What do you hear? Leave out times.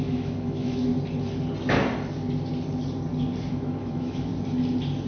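A steady machine hum with several even tones.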